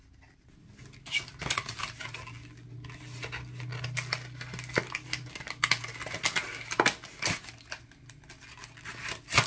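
Cardboard box and plastic sachet being handled and opened: crinkling and tearing packaging with sharp snaps and clicks, the sharpest one just before the end.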